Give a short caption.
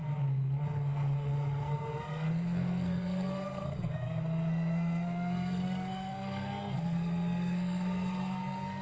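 Racing car's engine heard from inside the cockpit, pulling hard at high revs.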